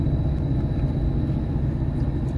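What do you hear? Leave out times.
Inside the cabin of a moving 2007 Dodge Nitro: steady engine and road rumble with the heater blower running. A few short clicks come as the climate control knob is turned through the vent selections.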